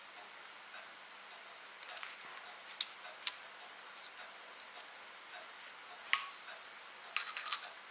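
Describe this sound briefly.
Small steel parts of an Uberti 1860 Army replica revolver clicking and tapping as they are fitted into the frame by hand.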